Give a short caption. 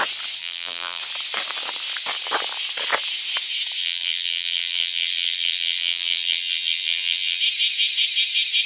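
Steady high-pitched insect chorus in summer greenery.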